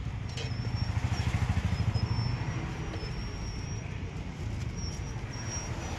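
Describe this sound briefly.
Roadside traffic.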